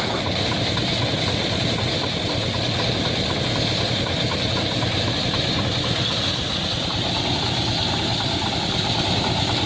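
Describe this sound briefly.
Engine-driven soya bean threshing machine running steadily under load, its engine and threshing drum working as bean plants are fed in.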